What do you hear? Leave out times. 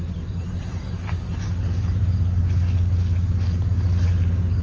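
Steady low outdoor drone of background traffic.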